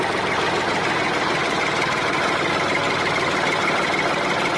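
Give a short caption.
A motor running steadily and without a break, a low rumble under a dense buzz.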